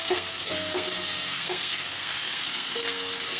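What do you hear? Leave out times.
Sliced onions sizzling steadily in hot oil in a metal kadai, frying toward golden brown, while a metal spatula stirs them and scrapes against the pan with several short clicks.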